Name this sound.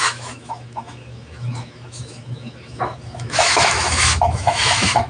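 handling noise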